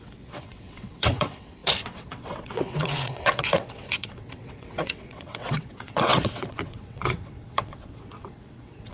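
Hand ratchet with an 8 mm socket backing out throttle-body bolts: irregular ratchet clicks and metal clinks and knocks. The clicking is busiest about three seconds in and again around six seconds.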